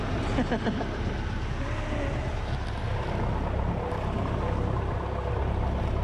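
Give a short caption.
Small fishing boat's engine running steadily at cruising speed, mixed with the rush of wind and water as the boat moves.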